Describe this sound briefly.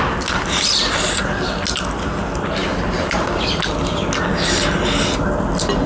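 Chewing and lip-smacking of people eating rice and mutton curry with their hands, heard as a run of short, sharp mouth clicks.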